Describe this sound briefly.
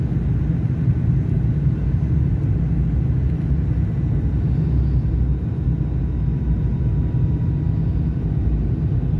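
Steady low roar of cabin noise inside a Fokker 100 jet airliner on its landing approach, from its Rolls-Royce Tay turbofans and the airflow over the fuselage.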